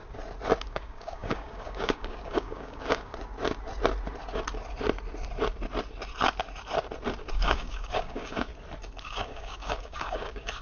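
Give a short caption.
Compacted white freezer frost crunching as it is bitten and chewed close to the microphone: a dense, continuous run of crisp crackling crunches.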